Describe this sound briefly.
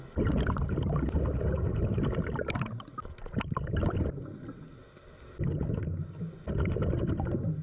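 Scuba regulator underwater.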